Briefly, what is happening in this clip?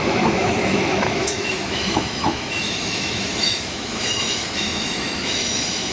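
Queensland Rail electric multiple-unit train passing close by, its wheels clicking over the rail joints under a steady rumble.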